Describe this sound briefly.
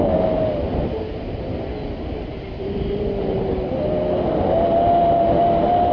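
Wind rushing over the action camera's microphone in paraglider flight.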